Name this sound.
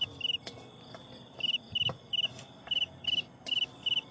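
cricket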